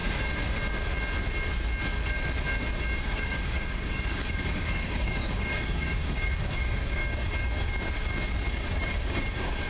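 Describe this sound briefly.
Freight cars of a mixed freight train (boxcars, tank cars and covered hoppers) rolling past, loud and steady, with a steady high tone running above the rolling noise.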